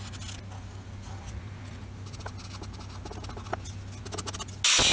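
Felt-tip permanent marker scratching faintly across a steel blade blank as lines are drawn on it, over a low steady hum. Near the end a loud rush of noise cuts in suddenly.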